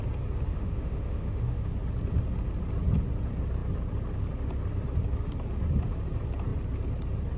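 Heavy rain falling on a car, heard from inside the cabin: a steady low rumble with a few sharp drop ticks.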